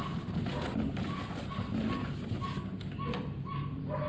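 Hands rummaging in a cardboard box of penalty cards, with a few soft knocks, over a run of short high beeps repeating about twice a second.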